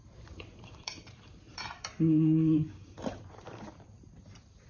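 Metal spoon clinking and scraping lightly against a plate of biryani, a few scattered clicks, with a short low hum of about half a second a little after two seconds in.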